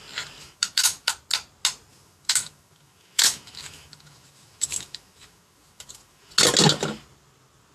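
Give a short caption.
Small plastic housing parts and circuit boards handled by hand.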